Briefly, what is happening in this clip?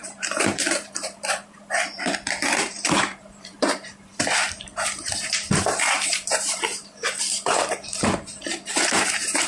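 Hands peeling packing tape off a cardboard parcel and tearing open its flaps: irregular rustling, crinkling and sharp cardboard and tape clicks.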